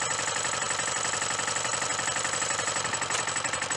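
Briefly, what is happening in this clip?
Two-wheel tractor (motoculteur) engine running with a rapid, even pulsing as it pulls a plough through the soil. It fades steadily as the machine moves away.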